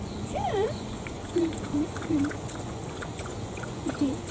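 Italian greyhound puppies vocalising while play-fighting: a wavering whine about half a second in, then several short, low calls.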